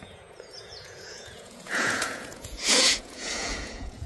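A person breathing hard close to the microphone: a breath about two seconds in, a louder, sharper one about a second later, then a softer exhale.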